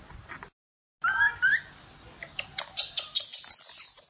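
Baby macaque squealing: two short gliding squeals, then a fast run of shrill, sharp chirping cries.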